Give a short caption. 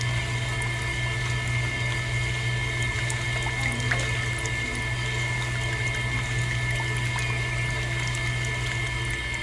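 Small electric motor running steadily with a whine, driving the belt-driven rollers of a miniature sugarcane juice press.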